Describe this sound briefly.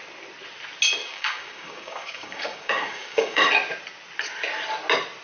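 A metal knife and fork clink and scrape against a ceramic plate while cutting into a stuffed pepper.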